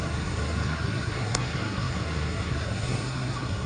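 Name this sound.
freight train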